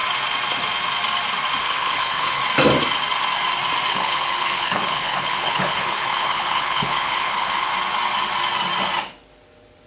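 Lego Power Functions electric motor and gearing whirring with a steady whine as the self-propelled lift climbs its toothed gear racks, with a thump about two and a half seconds in and a few light clicks. The whirring cuts off suddenly near the end.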